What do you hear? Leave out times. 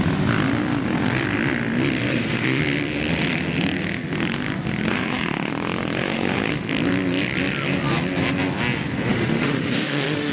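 Several motocross dirt bikes racing past on a dirt track, their engines revving up and down and overlapping. The sound is loud and goes on without a break.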